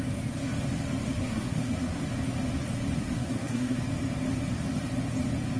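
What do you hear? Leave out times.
Steady low mechanical drone of commercial kitchen equipment running, over the hiss of fish fillets sizzling on a flat-top griddle under a grill press.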